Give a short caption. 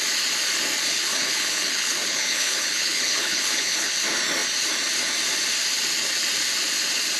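Oxy-acetylene torch flame burning with a loud, steady hiss while it heats a copper refrigerant line joint at a heat pump's service valve for brazing. The hiss briefly swoops in tone a few times as the flame is moved around the joint.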